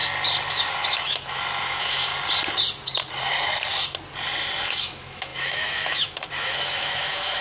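Small electric motors and plastic gearboxes of a remote-control toy excavator whirring steadily as it drives on its crawler tracks and moves its arm, with scattered clicks and a few short high chirps.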